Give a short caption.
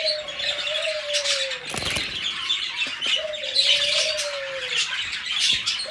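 Canaries chirping and twittering continuously in high, rapid notes.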